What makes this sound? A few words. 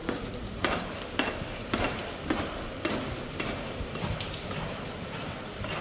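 horse hooves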